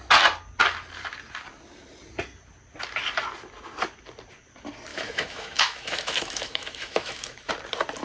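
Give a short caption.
Handling noise from assembling a steel bed frame.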